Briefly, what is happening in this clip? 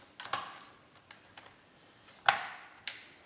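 Scattered sharp clicks and taps with brief rustles, about half a dozen, from hands handling a laptop's plastic bottom case, a small screwdriver and screws on a towel.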